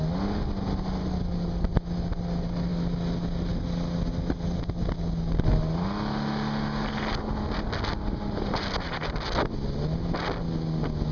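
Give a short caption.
Jet boat engine running hard under way, a steady engine note that dips in pitch and picks up again several times, over a rush of wind and water.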